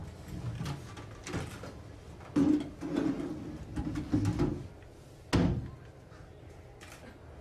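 Wooden bentwood chairs being moved on a stage floor: several scrapes and knocks, with one sharp knock about five and a half seconds in, the loudest sound.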